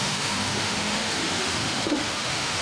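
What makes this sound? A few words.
wok sizzling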